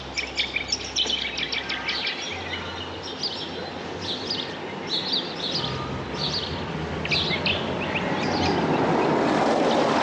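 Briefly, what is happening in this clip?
Outdoor ambience: small birds chirping.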